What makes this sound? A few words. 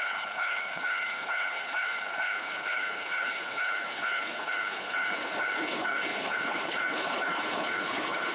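crossing bell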